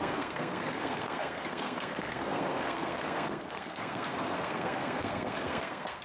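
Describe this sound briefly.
Heavy hail falling with rain: a dense, steady hiss of the downpour, broken by many sharp clicks and cracks of large hailstones striking.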